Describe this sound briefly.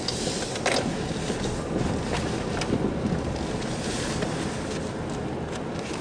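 Low road and engine noise heard inside a Jeep Grand Cherokee rolling slowly over a snowy road.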